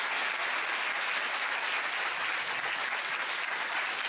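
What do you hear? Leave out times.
A large seated audience applauding.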